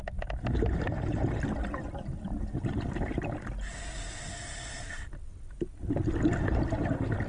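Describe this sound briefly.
Scuba diver breathing through a regulator underwater.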